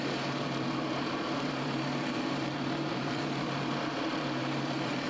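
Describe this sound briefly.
Small belt grinder's motor running steadily while a steel blade is ground against the abrasive belt, a dense grinding hiss over a low steady hum.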